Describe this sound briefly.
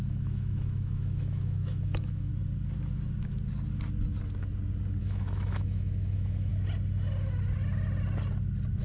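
RC rock crawler with a Hobbywing Fusion SE 1800 brushless motor crawling over rocks: a motor whine that rises and falls with the throttle, with clicks and knocks of tires and chassis on rock.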